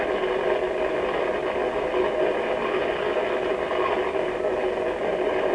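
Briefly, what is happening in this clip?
A steady mechanical whir with hiss, even in level.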